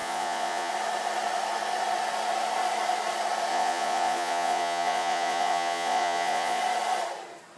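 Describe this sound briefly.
Handheld hair dryer switched on and running steadily, a constant tone over its blowing air, drying freshly brushed acrylic paint.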